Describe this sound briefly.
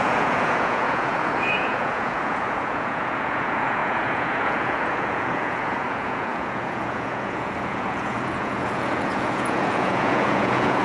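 Rush-hour road traffic.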